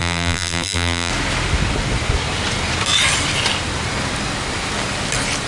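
Metal ladle clinking against a metal pan of simmering curry: two sharp clinks about half a second in, a short cluster a little past the middle and a faint one near the end, over a steady low hiss.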